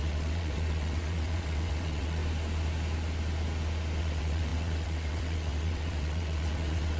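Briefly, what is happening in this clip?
Cessna 172's piston engine and propeller droning steadily in cruise, heard from inside the cabin as a loud, even, low hum.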